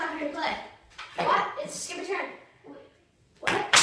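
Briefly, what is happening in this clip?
Children's voices talking.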